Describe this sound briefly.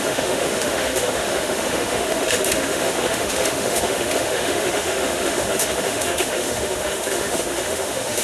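Pot of instant noodles boiling hard on the stove, a steady rapid bubbling with a few faint pops.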